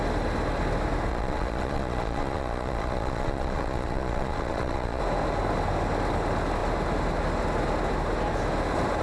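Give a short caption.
Comco Ikarus C42C microlight's engine and propeller running steadily at low taxi power.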